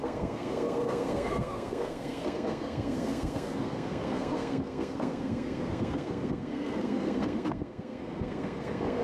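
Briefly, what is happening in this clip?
Nankai Koya Line electric train running on its curving mountain line.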